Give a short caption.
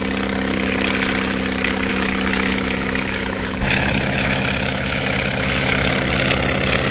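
Biplane engine and propeller droning steadily.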